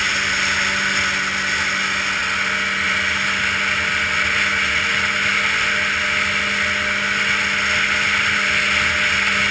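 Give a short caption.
Ski-Doo touring snowmobile's engine running at a steady cruising speed, its pitch holding level.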